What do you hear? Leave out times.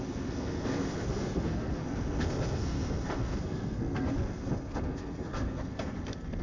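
Train running on the rails: a heavy, steady low rumble with scattered sharp clicks.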